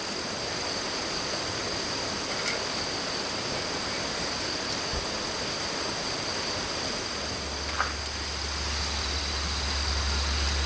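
Outdoor ambience of a steady, high-pitched insect chorus over an even hiss. A low hum comes in about seven seconds in.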